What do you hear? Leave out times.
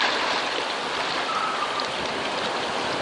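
Seawater splashing and sloshing as swimmers kick and paddle at the surface, with the sea lapping against rocks.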